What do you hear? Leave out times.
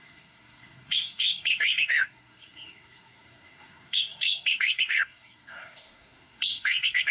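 Red-whiskered bulbul singing.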